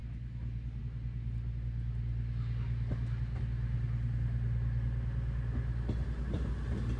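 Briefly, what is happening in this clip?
Class 221 Super Voyager diesel-electric multiple unit passing.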